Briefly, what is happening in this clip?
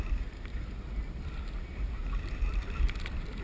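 Wind noise on the microphone over water lapping and splashing against the hull of a small boat on a choppy sea.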